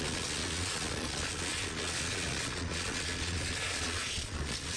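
Paper kitchen towel rustling and crumpling in the hands as raw chicken pieces are patted dry, over a steady background noise with a low hum.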